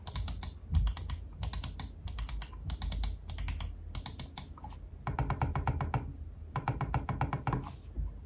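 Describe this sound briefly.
Logitech MX Master 3 wireless mouse buttons being clicked repeatedly to demonstrate their feedback: small crisp clicks, singly and in quick runs, with short pauses between.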